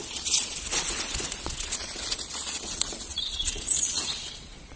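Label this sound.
footsteps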